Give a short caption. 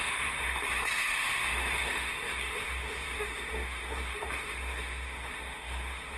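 Indoor ice rink: skates scraping and carving the ice over a steady background.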